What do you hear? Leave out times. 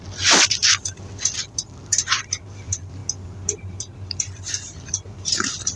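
Cabin sound of a Nissan Diesel city bus with a Fuji Heavy Industries 7E body: a steady low engine hum under frequent light rattles and clicks from the bodywork.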